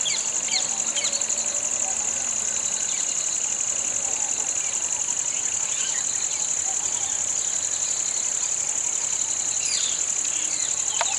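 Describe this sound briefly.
Steady, high-pitched shrill chorus of insects from the roadside forest.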